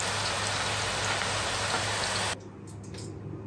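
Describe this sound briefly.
Sweet potato fries deep-frying in hot oil in a stainless steel fryer basket: a steady, dense crackling sizzle from oil bubbling hard around freshly dropped, moist fries.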